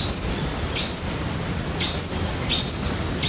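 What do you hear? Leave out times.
A steady, high-pitched insect drone.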